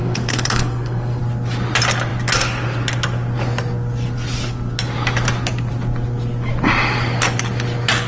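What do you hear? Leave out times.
Long torque wrench being fitted and ratcheted on engine main bearing cap bolts: irregular clicks and metallic clinks coming in short clusters, over a steady low shop hum.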